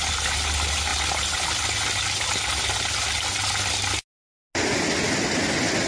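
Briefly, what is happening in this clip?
Steady rushing of a shallow, rocky stream as water pours over and around stones.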